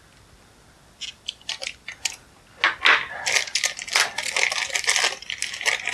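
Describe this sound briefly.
Clear plastic bag crinkling and crackling as hands open it to take out a plastic miniature.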